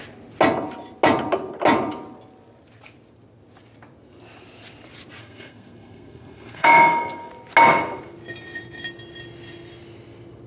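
Mallet blows on the back of a seized front brake rotor: three strikes about half a second in, then two louder ones about six and a half seconds in, each leaving a brief metallic ring from the rotor. The rotor is rusted onto the hub and is being knocked free.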